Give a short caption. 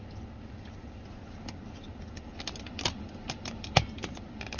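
Eating sounds from a salad: chewing and a fork clicking against a plastic salad container.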